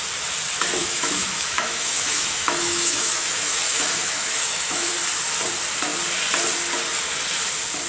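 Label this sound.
frying food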